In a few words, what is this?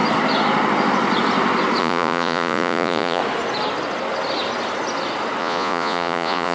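bus engine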